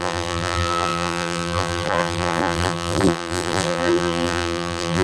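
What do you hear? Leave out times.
A few sharp plastic knocks and clicks as a motorcycle's rear top box is handled.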